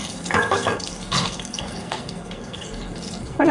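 Bay leaves and star anise frying gently in hot oil in a metal pot, with a wooden spatula stirring and scraping against the pot a few times.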